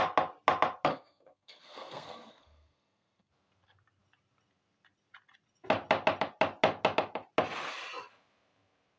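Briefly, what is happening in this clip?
Small plastic toy kitchen pieces clicking and clattering in quick runs of taps.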